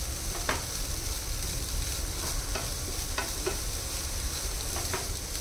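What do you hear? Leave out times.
Grated vegetables and drumstick leaves sizzling in a nonstick frying pan as a wooden spatula stirs and scrapes them, with small scraping and tapping strokes throughout.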